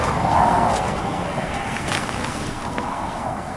here comes the train! what luck! we're very close, it gets, very loud...headphone wearers! proposal to turn down the volume! then we drive thirty five feet to where we were headed and do what we planned on doing. eka sneezing at 5:08..... much freeway traffic noises ...post malone...selah.